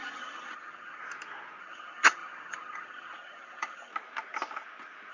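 Small clicks and ticks as a screwdriver drives a mounting screw that fixes a speaker driver's metal frame into its plastic cabinet. One sharp click comes about two seconds in, then a quick run of small clicks about a second later.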